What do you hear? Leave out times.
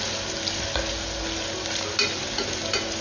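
Sliced onions sizzling in hot oil in a pressure cooker as they are stirred, frying until translucent. A steady sizzle runs under scattered clicks and taps of the stirring utensil against the cooker.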